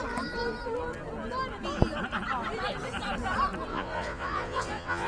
Nuit de Walpurgis, tous autour du feu.
30 April 2013, ~22:00